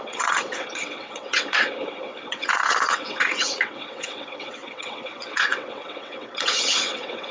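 Pages of a CD photo book being turned by hand: a string of short paper rustles and flaps, with two longer swishes about two and a half and six and a half seconds in.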